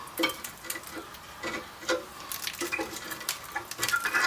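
Irregular light metallic clicks, knocks and scrapes as a stuck brake pad is worked loose from a 2004 Jeep Liberty's seized rear brake caliper, with a quick cluster of clinks near the end.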